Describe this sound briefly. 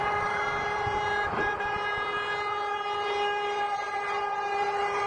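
Vehicle horns sounding in long, steady held blasts as a procession of vehicles rolls past.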